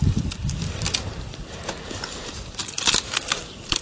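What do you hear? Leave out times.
Dry branches and twigs snapping and rustling as they are pulled and broken out of a brush pile: irregular sharp cracks, a handful of them loud, over a steady scraping rustle.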